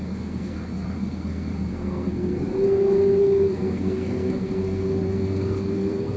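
Airbus A350 cabin noise while taxiing: a steady low hum from the Rolls-Royce Trent XWB engines at idle. A steady whine joins about two seconds in and steps up in pitch near the end.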